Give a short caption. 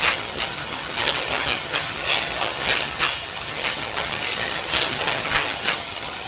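Freight train of open coal wagons rolling past, its wheels clacking irregularly over the rail joints.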